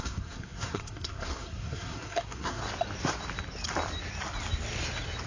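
Footsteps on grass, with a few short, high beeps from a Quest Q60 metal detector: two near the middle and a quick cluster near the end as its control-box buttons are pressed.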